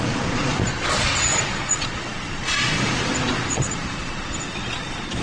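Hand-cranked aluminium-alloy wire stripper being turned as a thin cable is fed through its rollers: a few light clicks and short hissing swishes over steady background noise.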